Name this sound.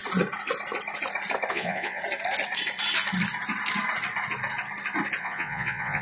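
ticking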